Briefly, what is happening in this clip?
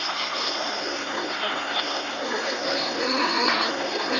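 Steady high-pitched insect chorus, with wild bird chirps over it.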